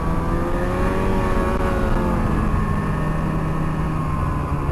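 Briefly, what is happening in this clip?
Snowmobile engine running under way, heard from on board. Its pitch rises and falls again and again as the throttle is worked, over a constant low rumble.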